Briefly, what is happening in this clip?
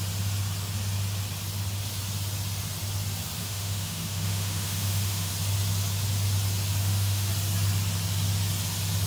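Air-fed paint spray gun hissing steadily as it lays on 2K clearcoat.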